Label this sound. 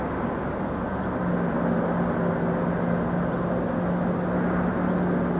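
engine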